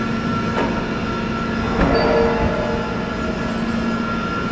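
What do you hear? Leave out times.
Steady drone of steel-shop machinery with a constant high whine and a low hum, broken by a few sharp metallic knocks.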